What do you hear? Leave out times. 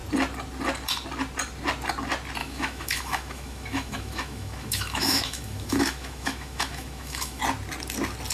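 Close-up eating of boiled bamboo shoots: crisp bites and wet chewing of the fibrous shoot, with the layered sheaths being pulled apart by hand, making irregular short crunches and crackles over a low steady hum.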